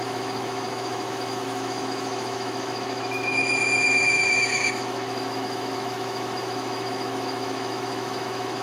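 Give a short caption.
Metal lathe running steadily with a parting tool cutting off the workpiece.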